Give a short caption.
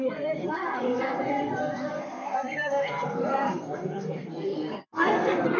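Overlapping chatter of several people talking at once, in a hall-like space.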